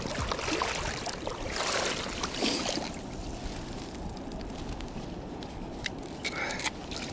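Shallow river water splashing and sloshing around a fish held at the surface with a lip grip, with louder splashes in the first few seconds, then quieter lapping and a few sharp clicks near the end.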